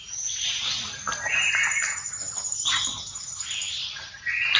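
Baby long-tailed macaque crying in a run of shrill, high-pitched squeals, a sign of its distress.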